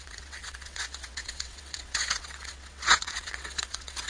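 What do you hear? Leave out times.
Trading cards and card packs being handled: a run of short rustles and flicks.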